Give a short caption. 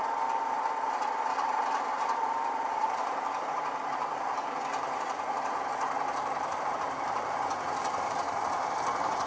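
Sampled Class 33 diesel engine sound from a LokSound 5 DCC sound decoder (SWD sound project), played through a 27mm bass-enhanced speaker in an OO-gauge model locomotive.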